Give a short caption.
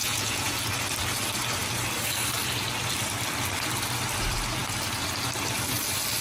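Vegetables sizzling as they stir-fry in a pan, a steady hiss with a low hum underneath.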